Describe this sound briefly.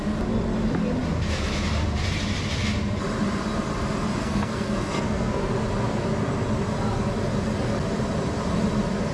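Steady low roar of a gas burner firing under a frying wok. A few short bursts of hiss sound over it.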